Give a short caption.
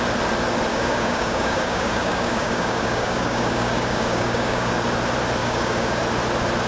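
Steady rushing air with a constant low hum from a fan blowing air through a duct.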